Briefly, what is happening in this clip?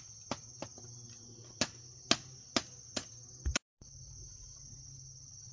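Steady high-pitched insect chorus.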